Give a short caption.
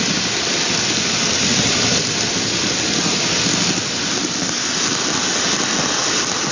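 TOMIX N-gauge model trains, an Odakyu 50000 VSE and a 4000 series, running on TOMIX ballasted track: the small wheels and mechanisms give a steady rattling rush.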